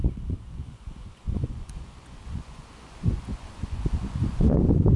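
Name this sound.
wind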